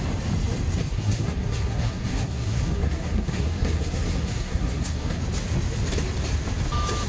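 Freight train's tank cars rolling past on the rails: a steady low rumble of steel wheels on track, with scattered clicks and clunks as the wheels pass over the rail.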